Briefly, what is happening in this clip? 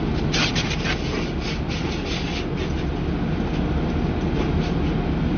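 Low steady rumble of a car heard from inside its cabin as it moves into an automatic car wash.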